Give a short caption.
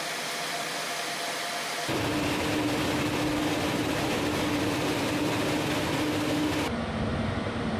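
A cordless circulator stand fan with a BLDC motor running, a steady rush of air with faint whining tones.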